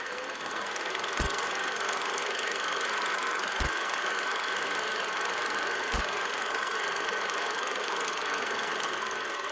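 Old film projector running: a steady mechanical whirr with a faint high whine, and three dull thumps about two and a half seconds apart.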